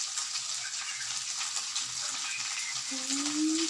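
Beef rendang sizzling and crackling as it fries in oil in a wok. About three seconds in, hot water poured from a kettle into a glass gives a short rising tone as the glass fills.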